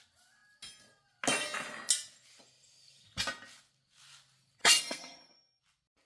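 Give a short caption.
Metal tools clanking and knocking in tractor tyre repair work: a handful of sharp, irregular strikes.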